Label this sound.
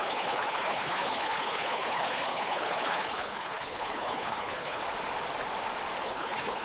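stream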